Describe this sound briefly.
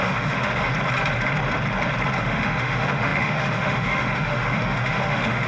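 Steady low rumble of riding a bike, picked up by an action camera mounted on it: unbroken wind and vehicle noise that does not change.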